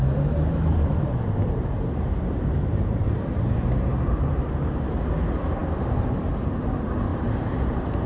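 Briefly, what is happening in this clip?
City street traffic: car and bus engines running and passing in a steady hum.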